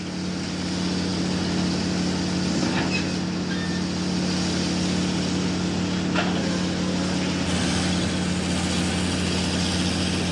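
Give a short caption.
Hydraulic excavator's diesel engine running steadily with a low, even hum.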